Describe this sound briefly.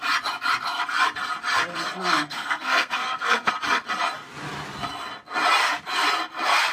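Hand-held abrasive block scrubbed in rapid back-and-forth strokes across a ceramic kiln shelf, rasping the fired-on crust off its surface.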